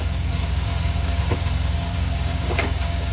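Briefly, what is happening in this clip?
Plastic spatula scraping and tapping chopped broccoli and asparagus off a plastic plate into a steel pot.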